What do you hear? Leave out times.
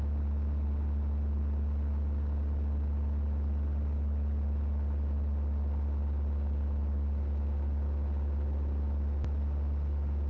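Cessna 172N's four-cylinder Lycoming piston engine and propeller droning steadily, heard from inside the cabin, at full power in the climb.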